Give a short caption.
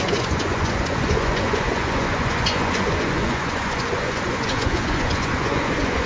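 Racing pigeons cooing in the crates of a transport truck, with scattered light clicks.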